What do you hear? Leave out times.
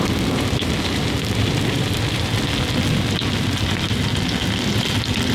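Hotteok, Korean sweet filled pancakes, sizzling in oil on a flat griddle.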